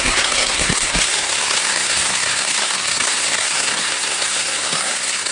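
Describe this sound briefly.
Cone fountain fireworks spraying sparks with a loud, steady hiss.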